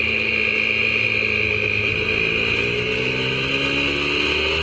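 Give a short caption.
YCF 125cc four-stroke single-cylinder pit bike engine heard from onboard at racing speed, its pitch climbing under acceleration and falling off into corners several times.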